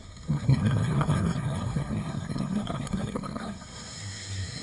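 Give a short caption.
A scuba diver breathing through a regulator underwater.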